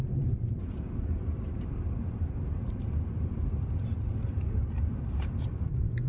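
Steady low rumble of road and engine noise heard inside a moving car's cabin, with a few light clicks.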